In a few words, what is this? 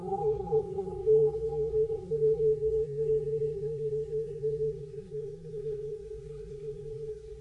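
singing bowl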